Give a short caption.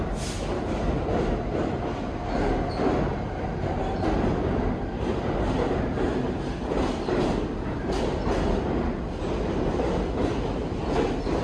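New York City subway train running on steel rails: a steady loud rumble with frequent wheel clicks over rail joints and a few brief flange squeals.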